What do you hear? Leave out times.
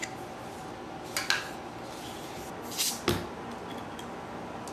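Scattered taps, clicks and rustles of takeout packaging and tableware handled on a table: a paper lid pulled off a small plastic cup, cardboard box flaps, and knocks of a dish or glass set down.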